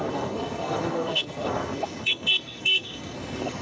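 Motorcycle horn beeping over the running engine and road noise: one short beep, then three quick beeps about a second later.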